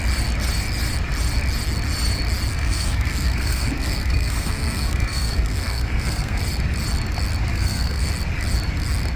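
Spinning reel being wound in, its gears whirring and clicking steadily, over a steady low rumble.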